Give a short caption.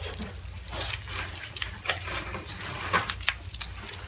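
Scattered soft taps and rustles of a cardboard cat scratcher as a cat noses and bumps into it.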